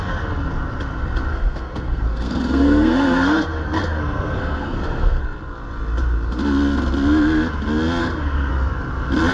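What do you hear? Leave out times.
Dirt bike engine revving up and down continually as it is ridden hard through an enduro course.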